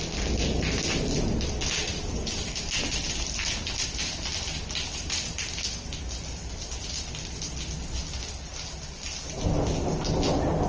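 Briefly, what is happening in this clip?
Steady rain falling on a concrete patio, with many small drop clicks and splashes.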